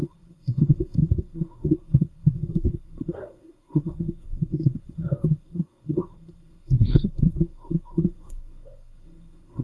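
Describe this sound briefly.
Typing on a computer keyboard: irregular runs of key clicks, each with a low thump, with short pauses between runs. A faint steady hum sits underneath.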